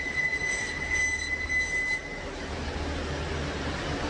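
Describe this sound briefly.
Mazda RX-7's three-rotor rotary engine idling.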